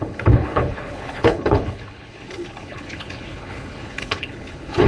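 Soapy water sloshing and splashing in a stainless steel sink as a cast iron wok is wiped and turned in it, with a few sharp knocks and splashes about half a second and one and a half seconds in, and another near the end.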